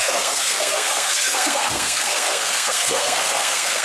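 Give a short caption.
Boots wading through shallow water in a narrow concrete tunnel: continuous sloshing and splashing.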